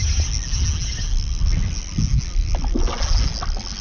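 A hooked bass being played on rod and reel: a low handling rumble with faint splashing as the fish thrashes at the surface, and a few light clicks from the fishing reel in the second half.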